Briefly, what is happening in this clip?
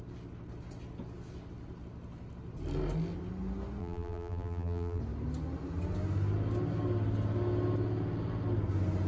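Orion VII diesel city bus engine idling steadily, heard from inside the cabin.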